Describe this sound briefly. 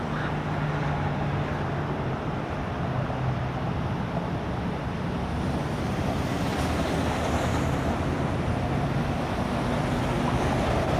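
Highway traffic noise.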